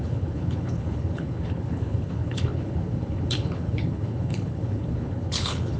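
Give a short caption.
Close chewing and biting of tortilla-chip nachos topped with sour cream and salsa, with irregular crisp crunches.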